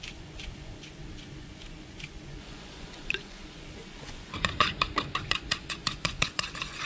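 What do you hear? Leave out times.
Vegetables stir-frying in a frying pan.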